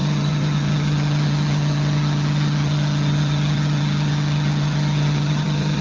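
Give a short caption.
Engine of a paving-joint weed-cleaning machine running steadily while its rotating head scrubs dry weeds and dirt from between paving stones.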